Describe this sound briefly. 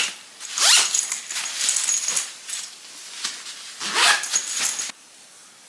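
Zipper on a fabric packing cube being pulled shut in several quick rasping strokes.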